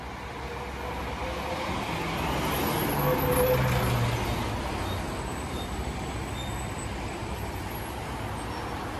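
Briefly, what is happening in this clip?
Road traffic on a city street.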